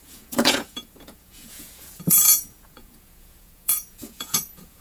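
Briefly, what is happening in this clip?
Small metal clicks and clinks of a brass lock cylinder being worked apart by hand over a brass pinning tray.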